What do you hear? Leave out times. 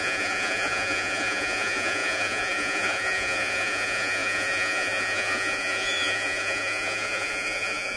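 Small electric coffee grinder running, grinding coffee beans: a loud, steady motor whine over grinding noise.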